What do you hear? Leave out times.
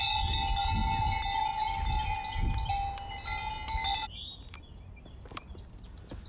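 A run of farm-animal sounds.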